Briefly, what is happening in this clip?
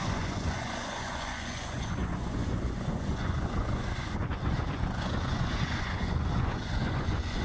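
Eurocopter EC135 twin-turbine helicopter spooling up for takeoff.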